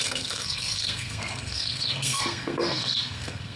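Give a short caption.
Small birds chirping over and over, many short high falling chirps.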